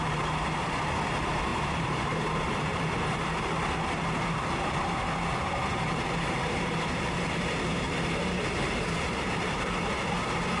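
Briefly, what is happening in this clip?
Electric freight train hauled by a DB Class 185 locomotive passing close by.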